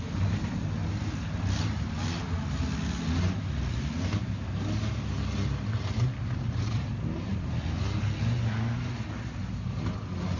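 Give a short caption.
Engines of several 1500cc banger racing cars revving hard as they race, their pitch rising and falling, with many short sharp cracks mixed in.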